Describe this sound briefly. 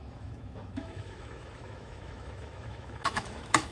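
Metal ladle stirring greens in a large aluminium pot and knocking against the pot.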